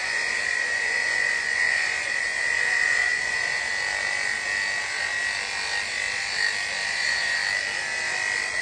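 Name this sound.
hair clippers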